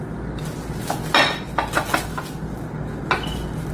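A handful of clinks and knocks of dishes being handled on a counter, the loudest about one and a half seconds in, and one near the end ringing briefly.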